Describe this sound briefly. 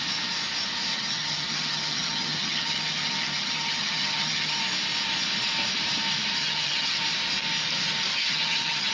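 Model freight train running along layout track, its wheels and motor giving a steady rolling rumble.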